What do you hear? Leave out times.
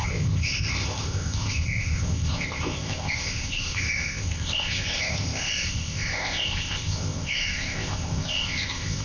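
A bird calling repeatedly.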